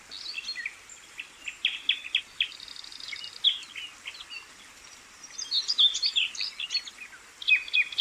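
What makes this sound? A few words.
birds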